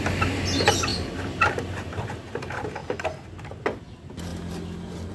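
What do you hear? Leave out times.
Screwdriver clicking and scraping on screws and plastic lamp trim as the lamps and surrounds are unscrewed, with many short irregular clicks and taps over a low steady hum.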